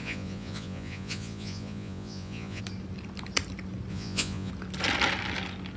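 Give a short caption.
Close-miked chewing and mouth sounds of a person eating, low in level, with a few short hissy rushes and scattered sharp clicks.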